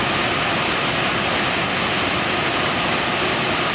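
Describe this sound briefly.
Borehole drilling rig boring with compressed air: the compressor and engine run loud and steady, mixed with the rush of air blowing dust out of the hole.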